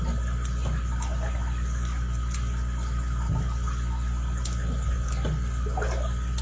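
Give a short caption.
Lock pick and tension wrench single-pin picking a Best interchangeable-core padlock.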